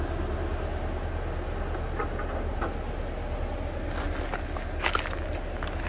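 Steady drone of distant machinery engines, from building work and tree-thinning in the valley. Over the last couple of seconds, a few footsteps crunch on a dirt path.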